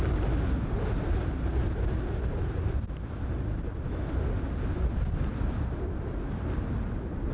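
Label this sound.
jet airliner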